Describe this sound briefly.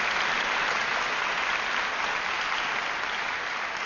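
Concert hall audience applauding.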